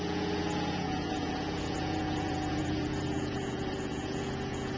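LT1 V8 engine running steadily under load on an engine dynamometer, close to wide-open throttle.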